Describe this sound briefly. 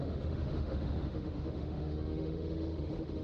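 Yamaha XJ6's 600 cc inline-four running at highway speed under heavy wind rush, its pitch falling early on and rising and falling again mid-way as the throttle changes.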